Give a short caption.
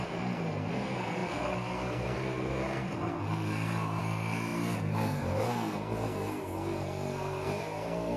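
Rally car engine working hard up a mountain stage.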